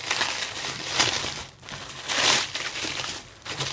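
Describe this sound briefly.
Thin blue plastic cling wrap crinkling and crackling in irregular bursts as hands pick and pull at it.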